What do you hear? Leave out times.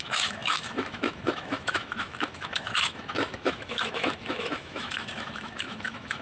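Close-up crunching of thin, crisp chips being bitten and chewed.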